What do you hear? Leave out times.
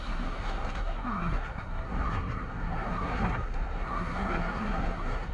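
Ford Fiesta R5 rally car's turbocharged 1.6-litre four-cylinder engine driven hard, its pitch rising and falling again and again as it revs up, changes gear and comes off the throttle. A steady rush of wind and road noise runs underneath.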